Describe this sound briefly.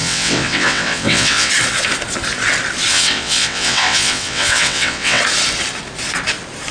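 Paper sketchbook pages rustling and crackling as they are turned and handled: a string of short, crisp paper sounds.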